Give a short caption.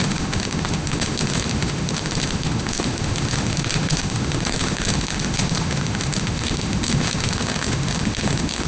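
Wood logs burning in a fireplace, crackling with many small, irregular pops over a low, steady rumble of the flames.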